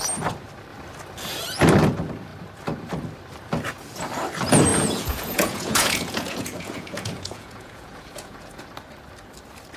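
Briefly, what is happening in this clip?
Knocks and rattles of a tram's folding doors.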